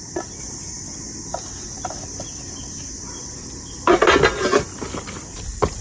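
Kimchi being tipped from a stainless steel bowl into a plastic storage container: light taps and scrapes, then a louder burst of clatter and rustling about three and a half seconds in. A steady high insect chirring runs underneath.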